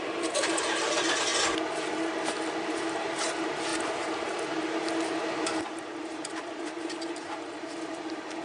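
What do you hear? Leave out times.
Cooking-prep handling sounds: light clinks, knocks and scrapes of utensils and food going into a metal pot.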